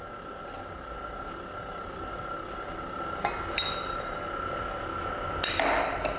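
KitchenAid stand mixer running with a steady motor whine, its wire whisk beating sponge-cake batter in a glass bowl as milk and oil are poured in, gradually getting a little louder. A glass pouring bowl clinks against the mixer bowl's rim about three seconds in, and there is a short clatter with clinks near the end.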